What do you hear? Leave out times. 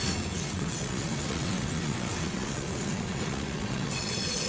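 Freight train of covered hopper and tank cars rolling by on the rails with a heavy low rumble and thin high wheel squeal.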